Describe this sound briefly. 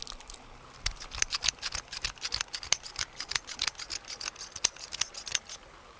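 Salt and pepper being put on a thick block of raw beef.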